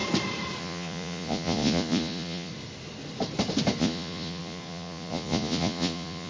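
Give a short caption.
Double-unit Alstom Coradia Stream 'Pop' (ETR104) electric train rolling into the station and slowing.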